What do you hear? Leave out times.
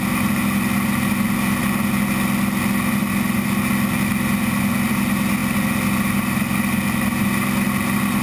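Piston engine and propeller of a Zlin light aerobatic plane, heard from inside the cockpit. The engine runs at steady power in level flight, a loud, even drone with airflow noise and no change in pitch.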